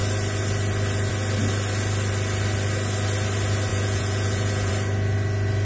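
Hot air rework station blowing steadily, heating a MOSFET on a motherboard so it can be soldered in place: a constant fan hum with airy hiss. The hiss drops off about four and a half seconds in as the nozzle is lifted away.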